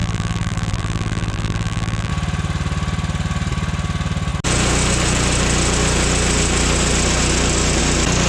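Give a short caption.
The 14 hp engine of a Woodland Mills HM126 portable band sawmill running steadily.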